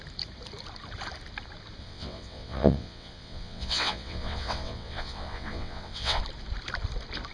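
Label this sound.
kayak paddle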